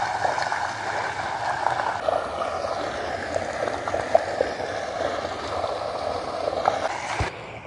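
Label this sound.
flowing water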